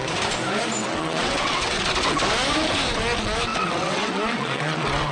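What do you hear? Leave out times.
Car engine revving hard, rising and falling in pitch over and over, with tyres skidding and squealing: a car being drifted.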